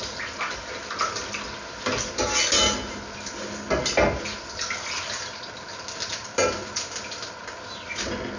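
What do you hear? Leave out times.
Dishes, pots and cutlery clattering and knocking in a stainless steel sink while being washed up.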